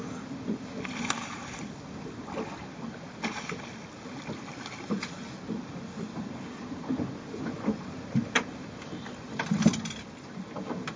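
Wind and water noise around a small fishing boat on choppy water, with irregular short knocks and clicks every second or two.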